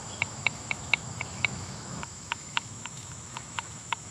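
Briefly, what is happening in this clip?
A kitchen knife chopping garlic on a wooden cutting board.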